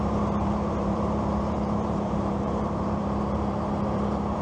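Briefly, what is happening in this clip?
A motor running steadily at one constant speed, with a strong even hum.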